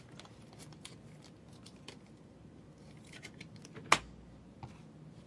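Trading cards being handled: faint rustles and small clicks of cards sliding and being flipped, with one sharper snap about four seconds in.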